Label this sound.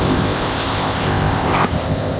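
ambient noise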